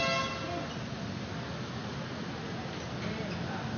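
A horn sounds once, a short steady toot of about half a second right at the start, over the constant murmur of a packed crowd of commuters and a low traffic hum.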